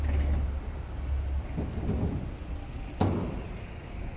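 City street traffic noise, with a low rumble that dies away about one and a half seconds in and a single sharp knock about three seconds in.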